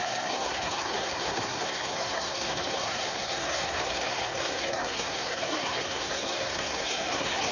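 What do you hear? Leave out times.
Water pouring and splashing steadily down a small homemade tabletop waterfall fountain.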